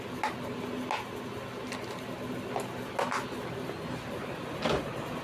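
Hands handling a plastic container and a small amplifier board: a series of light clicks and knocks, about eight, spread irregularly over a faint steady hum.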